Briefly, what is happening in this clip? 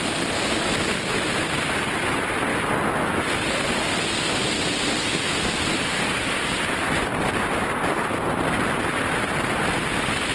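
Steady loud rush of airflow buffeting the microphone of a camera mounted on a radio-controlled flying-wing plane in flight.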